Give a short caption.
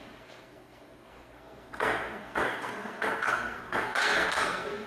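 Table tennis rally.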